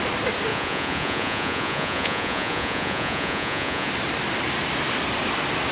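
Steady rushing of a wide, silt-grey river flowing over a gravel bed, an even noise that holds level throughout.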